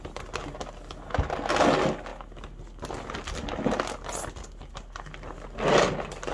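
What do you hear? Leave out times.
Clear plastic bag crinkling and rustling in several bursts as it is handled and peeled away from a resin piece.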